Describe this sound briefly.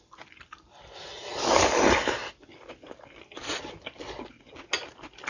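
Close-up eating of jjapaghetti black-bean noodles with wooden chopsticks from porcelain bowls: steady chewing with small clicks and taps.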